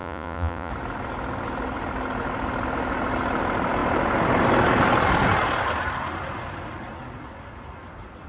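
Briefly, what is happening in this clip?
Heavy semi-trailer truck driving up to and over the microphone.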